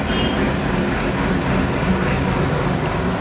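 Steady running noise of a moving vehicle, recorded from inside it, with a brief high beep just under half a second in.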